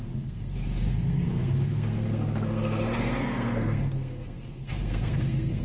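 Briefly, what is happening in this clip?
Chevy 2500 pickup's 6.0-litre V8 revving under load as the truck powers up a rough off-road trail, heard from inside the cab.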